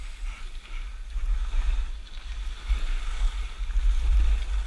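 Wind rumbling on the microphone during a downhill ski run, with the hiss of skis sliding over packed snow; it grows louder from about one and a half seconds in and is loudest near the end.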